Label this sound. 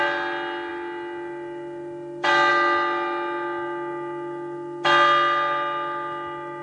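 bell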